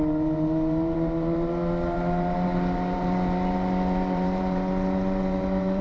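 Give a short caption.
Sportbike engine under way at steady cruising revs.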